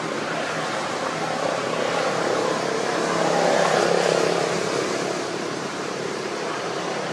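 A passing engine: a steady mechanical drone that swells to its loudest about three and a half seconds in and then fades away.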